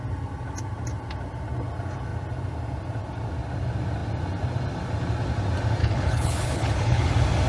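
Electric car's climate-control blower running and growing steadily louder as the air conditioning is set to maximum cooling, with a few faint clicks about half a second in.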